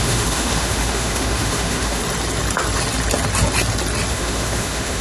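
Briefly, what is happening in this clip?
Meatballs in tomato sauce simmering in a frying pan: a steady soft bubbling.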